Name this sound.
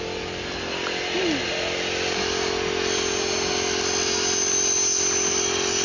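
motor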